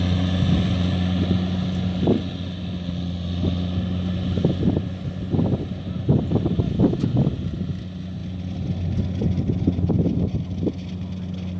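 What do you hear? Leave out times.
Kubota DC-70 combine harvester's diesel engine running steadily while harvesting rice, a constant low hum.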